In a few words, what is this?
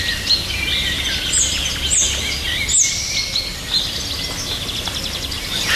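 bird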